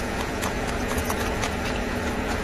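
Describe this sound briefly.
Two lop-eared rabbits chewing and nibbling dry hay: faint, irregular crunching clicks over a low steady hum.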